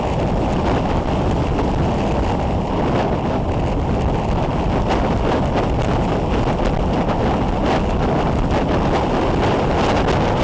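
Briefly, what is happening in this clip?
Loud, steady wind rush on a motorcycle-mounted camera's microphone at riding speed, mixed with the motorcycle's engine and road noise.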